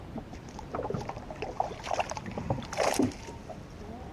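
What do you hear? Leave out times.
Water sloshing and knocking against the hull of an aluminium fishing boat while a hooked corvina is reeled in.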